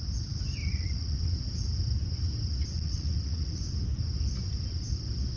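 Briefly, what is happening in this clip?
A chorus of insects trilling in one steady, high continuous tone, broken only by a few very short gaps, over a low, even background rumble.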